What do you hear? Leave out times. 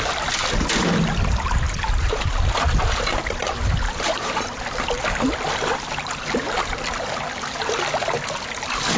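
Water trickling steadily.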